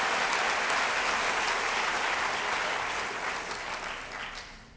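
Audience applauding, fading out about four and a half seconds in.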